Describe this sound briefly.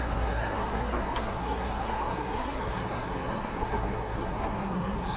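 A Fendt tractor's diesel engine runs as it drives across the site pulling a dump trailer.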